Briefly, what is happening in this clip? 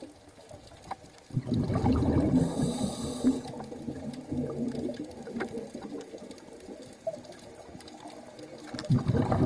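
A scuba diver's regulator exhaust.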